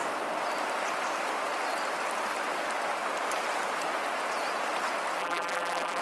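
The Dunajec, a fast-flowing mountain river, running over a rocky bed with a steady rushing sound.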